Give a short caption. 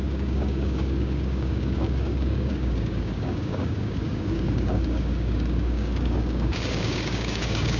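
Steady engine and road rumble heard from inside a car driving on a wet highway.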